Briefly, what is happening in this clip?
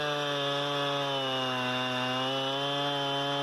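Two-stroke gas chainsaw running at high throttle while cutting into a large log, its pitch wavering with the load.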